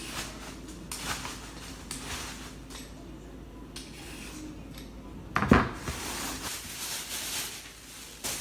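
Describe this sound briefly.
Kitchen knife chopping carrots on a cutting board.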